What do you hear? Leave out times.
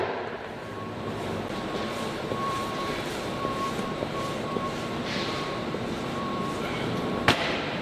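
Several heavy thuds of sandbags landing on a concrete floor, spread out over the stretch. They sit over a steady rushing background noise with a faint held tone.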